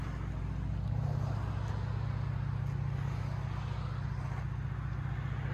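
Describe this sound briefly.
2014 Dodge Charger's 3.6-litre V6 idling steadily through a true dual exhaust with Dynomax Race Bullet resonators.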